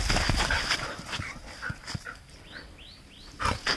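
A Kombai dog scrambling across loose sand, its paws scuffing and kicking up sand, most of it in the first second, then a few faint short sounds.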